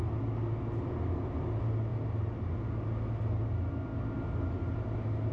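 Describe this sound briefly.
RTD H Line light-rail train running, heard from inside the car: a steady low rumble of wheels on track.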